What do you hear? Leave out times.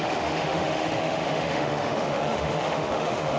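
Racing kart engines running hard on a dirt track.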